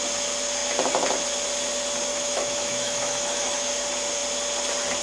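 Steady electrical hum with a background hiss, broken by a few faint, short sounds about a second in and again near the end.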